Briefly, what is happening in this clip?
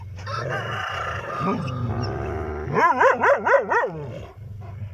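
Large shepherd dogs growling at each other in long, low rumbles.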